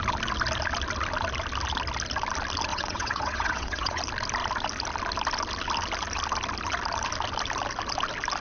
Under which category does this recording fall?
Soundscapes > Nature